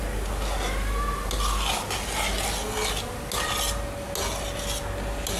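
Metal ladle stirring boiling crab broth in a large metal pan, the broth bubbling steadily, with a few sharp clinks of the ladle against the pan.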